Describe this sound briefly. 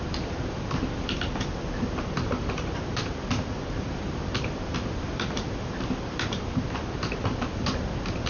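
Typing on a computer keyboard: faint, irregular key clicks as a short message is typed.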